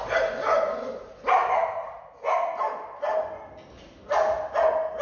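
Dogs barking in a shelter kennel room: a loud, irregular string of about ten barks, sometimes two or three in quick succession, with short pauses between.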